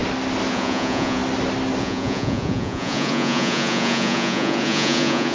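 Outboard motor of a small boat running at speed: a steady hum over the rush of water and wind, its note filling out a little about halfway through.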